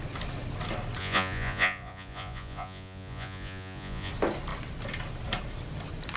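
Scattered small clicks and light rustling of engine wires being pushed back into their casing by hand, over a steady low hum.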